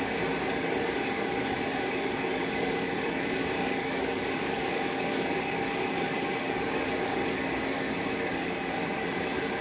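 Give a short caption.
Nomura HBA-110T-R2 CNC horizontal boring mill running under power.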